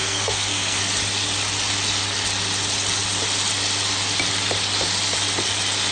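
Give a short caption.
Chopped onion and tomato sizzling in oil in a non-stick wok, stirred with a wooden spatula that scrapes and taps the pan now and then.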